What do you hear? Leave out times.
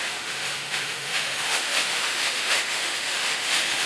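Hands rubbing and working hair dye through wet hair.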